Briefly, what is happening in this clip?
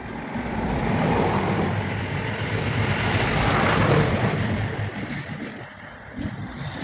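A motor vehicle passing by on the road.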